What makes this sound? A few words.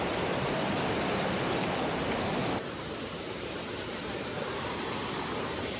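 waterfall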